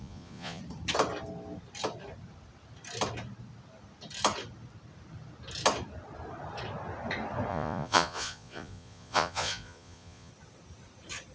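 Irregular sharp metallic clicks and clinks of hand tools and bolts being worked on the truck's front bumper winch plate, about ten separate strikes with a short ringing clink near the start. A soft scraping, rustling stretch comes in about six seconds in and stops about two seconds later.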